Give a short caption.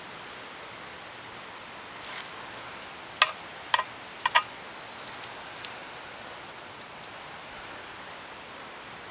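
Outdoor ambience with a steady hiss and a few faint short chirps.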